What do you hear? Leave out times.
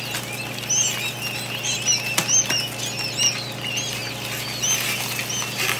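Newly hatched quail chicks peeping.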